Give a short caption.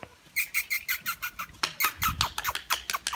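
A person making rapid kissing sounds to call a puppy.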